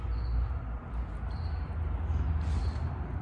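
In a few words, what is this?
test tone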